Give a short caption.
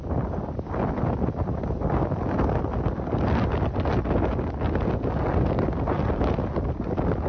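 Strong wind buffeting the microphone aboard a lake passenger ship under way: a loud, uneven rumble.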